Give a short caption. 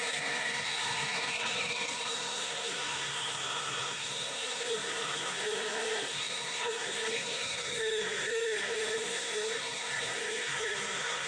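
Dremel rotary tool with a small sanding drum whining at high speed while carving a pattern into G10 knife-handle scales.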